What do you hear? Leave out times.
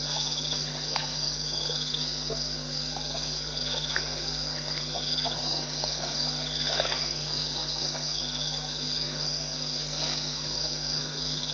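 Night insects chirping steadily in an even, pulsing chorus, over a steady low hum. Faint clicks and rustles come and go.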